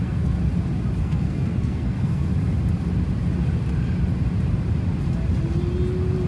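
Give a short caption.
Jet airliner cabin noise in flight: a steady low rumble of engines and airflow.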